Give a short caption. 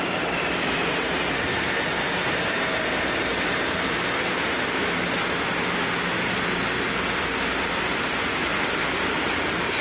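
Metro train pulling into an underground station and braking to a stop: a loud, steady rumble of wheels on rail, with a faint falling whine as it slows.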